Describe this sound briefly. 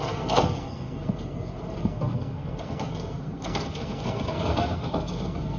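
Garbage truck working at the curb, heard from down the street: its diesel engine runs steadily, with a dozen or so sharp clanks and bangs spread through, from the lift gear and bins.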